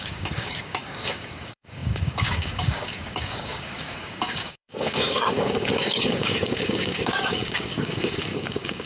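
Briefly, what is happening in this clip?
A metal spatula scrapes and stirs egg in a metal kadai while the egg sizzles in the hot oil. The sound comes in short stretches that cut off abruptly several times.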